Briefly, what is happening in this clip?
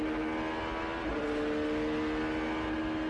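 Acura LMP2 prototype's V8 engine at racing speed, heard from the cockpit.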